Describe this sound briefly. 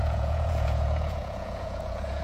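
Tucker Sno-Cat tracked snow vehicle driving through snow.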